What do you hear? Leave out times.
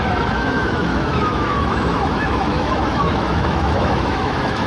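Several emergency-vehicle sirens wailing together, their pitches sweeping slowly up and down and overlapping.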